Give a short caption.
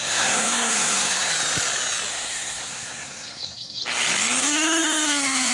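Electric drill boring a hole in wood, its motor pitch sagging and rising under load.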